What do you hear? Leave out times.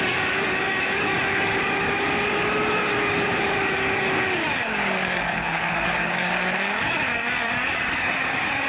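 HPI Savage X SS nitro RC truck's small glow-fuel engine running hard, heard from a camera riding on the truck.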